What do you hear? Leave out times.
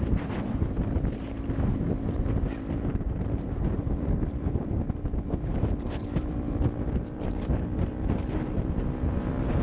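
Heavy wind buffeting on a helmet-mounted camera's microphone over a 2015 Honda Grom's 125 cc single-cylinder engine with a Pro Circuit exhaust, running at a steady note while cruising.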